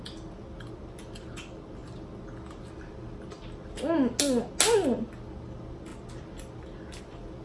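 Scattered small clicks and crackles of hands peeling shrimp and handling food at a table, with a loud, brief vocal outburst of a few rising-and-falling syllables a little past halfway.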